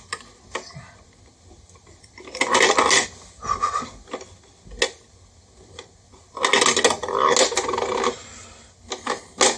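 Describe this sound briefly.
Irregular plastic clicks, taps and rattles from the old 'Run Yourself Ragged' plastic toy being handled and tried out after reassembly.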